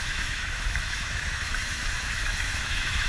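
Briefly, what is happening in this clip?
Wind rushing over the microphone of an action camera mounted outside a moving car, over a steady low rumble from the vehicle and its tyres on the road.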